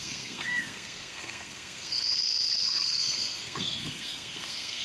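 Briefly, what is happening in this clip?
Small birds chirping.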